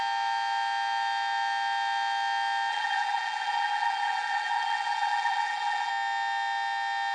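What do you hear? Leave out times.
B&M 20-AR-10 dual-rotor air raid siren sounding a loud, steady two-tone chord at full speed.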